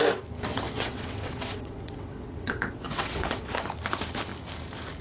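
Small yellow padded mailer handled and pulled open by hand, its paper and plastic crinkling and crackling irregularly, with one sharp crackle about a quarter second in.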